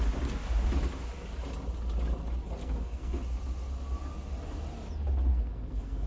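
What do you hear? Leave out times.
Volkswagen Type 181 Thing's air-cooled flat-four engine running as the car drives over a dirt track.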